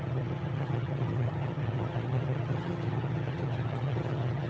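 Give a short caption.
McGraw-Edison Thin 'n Lite 20-inch box fan running: a steady low motor hum with the even rush of air from the blades.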